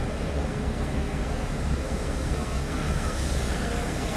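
Steady low rumble of a car's engine and tyres, heard from inside the cabin.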